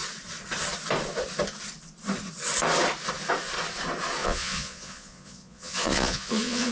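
Cardboard packaging being handled inside a box: scattered knocks, scrapes and rustles of cardboard, with a louder knock about six seconds in.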